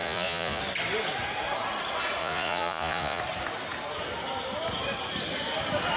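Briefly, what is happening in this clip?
Basketball being dribbled on a hardwood gym court, with short high squeaks from sneakers and a steady mix of players' and spectators' voices echoing in the hall.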